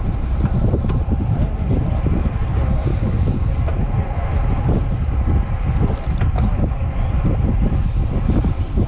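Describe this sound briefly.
Wind rushing over the camera microphone of a road bike descending at around 30 km/h, a steady low rumble.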